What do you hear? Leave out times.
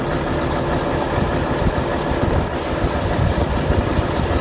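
Volvo FH 500 truck's 13-litre straight-six diesel idling steadily.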